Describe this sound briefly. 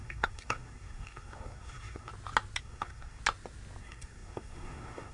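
Close-miked mouth sounds of someone eating yogurt with a metal spoon from a plastic cup: soft, scattered smacks and clicks of lips and spoon.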